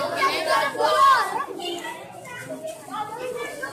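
A crowd of boys chattering and calling out over one another, many voices at once, loudest about a second in.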